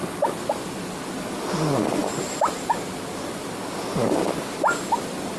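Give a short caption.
A sleeping pug snoring.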